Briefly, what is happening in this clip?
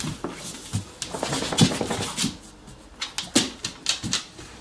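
An Alaskan Malamute's claws clicking and scuffing irregularly on a hardwood floor as the dog moves about.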